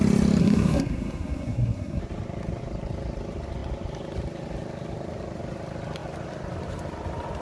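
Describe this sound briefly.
A vehicle engine running in the open with wind on the microphone, in several short spliced clips that change abruptly.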